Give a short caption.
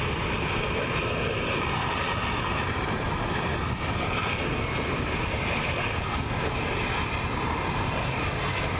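F/A-18 jet engines running on an aircraft carrier's flight deck.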